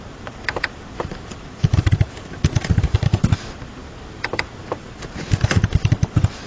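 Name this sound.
keyboard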